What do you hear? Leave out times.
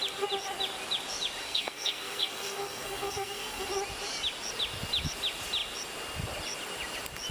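Birds calling in repeated runs of quick downward chirps, with a high peep repeating steadily and a faint insect drone behind. Low rustling and soft thuds come from grass being pulled up by hand.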